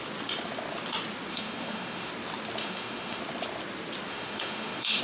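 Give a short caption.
Whittling knife paring small chips from a basswood carving: about seven short, sharp cutting clicks and snaps.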